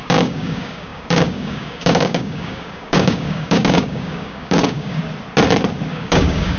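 Daytime fireworks shells bursting overhead in a rapid series of about ten loud bangs, roughly one a second with some in close pairs, each trailing off in a rolling echo.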